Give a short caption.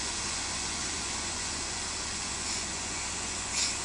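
Diesel excavator engine idling steadily, with a few short, sharp high clicks now and then.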